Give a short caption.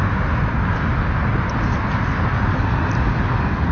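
A steady rushing noise with a low rumble. Over it come a few faint, short splashes from a hooked crappie thrashing at the surface as it is drawn to the bank.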